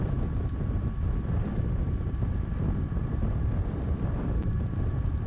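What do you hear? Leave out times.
Wind rushing over a GoPro's microphone on a bicycle coasting fast downhill: a loud, steady rumble.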